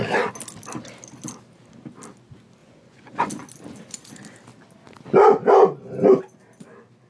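A dog barking during play: three loud barks in quick succession about five seconds in, after quieter, shorter noises.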